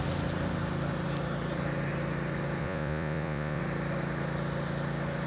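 An engine running steadily at a constant speed, a continuous hum with no change in pitch.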